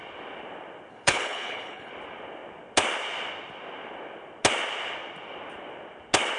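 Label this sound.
pistol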